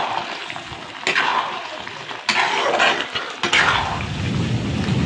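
Potatoes and wet masala sizzling in a hot wok as a ladle stirs them, a clack of the ladle and a fresh burst of sizzle about every second or so, fading between strokes. About three and a half seconds in, a low rumble comes in and grows to be the loudest sound.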